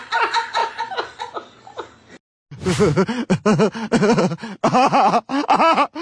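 A person laughing in rapid, repeated bursts, broken by a short gap and a click about two and a half seconds in, after which the laughter comes faster and louder.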